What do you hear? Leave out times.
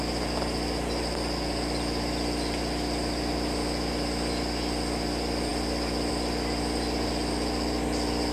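A steady mechanical hum made of several held low tones, unchanging throughout, under a continuous high-pitched insect trill.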